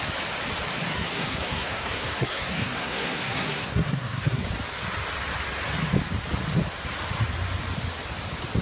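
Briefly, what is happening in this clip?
Heavy rain mixed with hail pouring down: a dense, steady downpour with a scattering of sharp knocks from hailstones striking hard surfaces.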